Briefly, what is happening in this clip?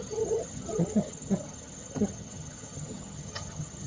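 Insects calling in a steady high drone.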